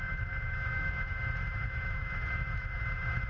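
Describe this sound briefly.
GreenWing eSpyder's electric motor and propeller running under power, with steady high whining tones over heavy wind rumble on the microphone.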